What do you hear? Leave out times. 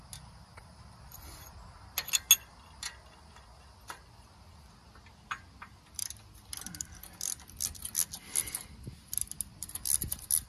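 Steel sickle-mower knife sections and their bolts handled on the cutter bar.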